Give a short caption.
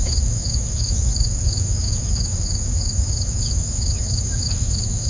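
Outdoor summer ambience of insects: a regular, evenly pulsing high chirp over a continuous high drone.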